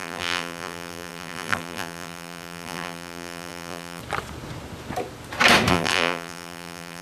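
Cat playing with a small ball toy on a carpet: scattered light taps and clicks as it paws the toy, then a louder scuffle about five and a half seconds in as it dashes off.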